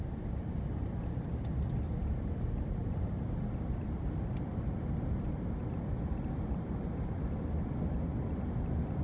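Steady low rumble of a car driving at road speed, heard from inside the cabin: tyre and engine noise.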